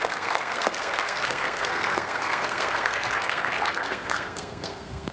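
Audience applauding, many hands clapping, dying away about four seconds in. A single knock follows near the end.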